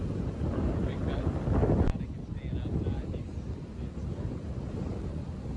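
Strong onshore storm wind buffeting the microphone over the steady rush of heavy surf breaking on the beach. The wind swells to a loud gust about two seconds in that cuts off sharply, then it runs a little quieter.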